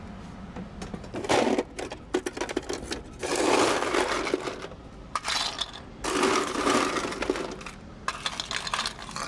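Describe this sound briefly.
Irregular clattering and knocks as the electric ice shaver's lid is opened and the ice and bowl are handled.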